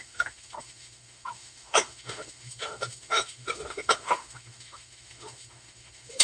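Cooking at the stove: scattered light clicks and taps from a skillet of onions and spices being stirred with a spatula, over a low steady hum. Near the end comes a brief high-pitched sound with a rising tone.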